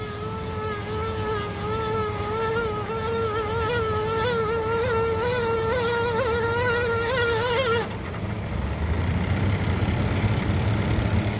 Squeeky fan resolution
Recorded on iPhone 12 of a dual-blade window fan where on of the fans/blades starts off stuck, squeaks, until it catches up to the other
fan, hum, ventilation, noise, mechanical